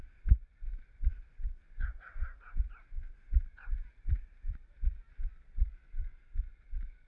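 A runner's footfalls making low, even thumps, about three a second, jolting the handheld camera, over a steady higher hiss.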